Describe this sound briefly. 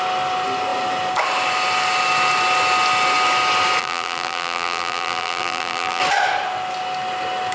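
Steff 2044 four-roller power feeder running: its electric motor and gearbox make a steady mechanical whine. The sound changes abruptly several times as the feed speed is switched.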